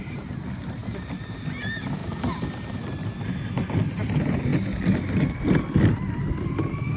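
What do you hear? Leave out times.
Electric RC truck's brushless motor whining as it pulls a wagon along the sidewalk, its pitch rising and falling with the throttle, over a clatter of clicks and rattles.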